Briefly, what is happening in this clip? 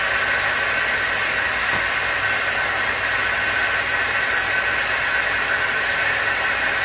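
Steady mechanical whir with an even hiss from a running small electric machine, level and unchanging.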